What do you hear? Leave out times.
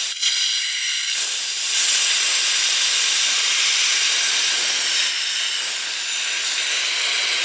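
Compressed air from an air gun with a long brass nozzle hissing through a dishwasher spray arm, blowing paper labels and gunk out of its clogged ports.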